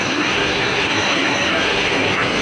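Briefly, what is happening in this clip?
Steady rush of river water flowing beneath a bridge.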